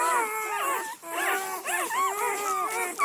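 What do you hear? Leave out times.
Newborn red Doberman pinscher puppies squeaking and whimpering together while they nurse. Many short rising-and-falling cries overlap without a break.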